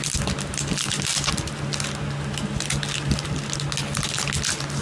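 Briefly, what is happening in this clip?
Plastic wrapper of a packaged brownie bar crinkling and crackling in irregular bursts as it is worked open by hand, over a steady low hum.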